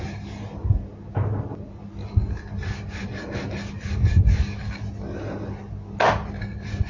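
Wooden rolling pin rolling maida paratha dough on a marble countertop: soft rolling and rubbing strokes with light knocks, and one sharp knock a little past six seconds in as the dough sheet is lifted and put back down.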